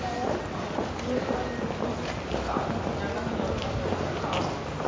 Poznan, Polwiejska Street boardwalk - broadwalk around noon
walking down the most popular boardwalk in Poznan. people walking in all directions, talking on their phones, some construction.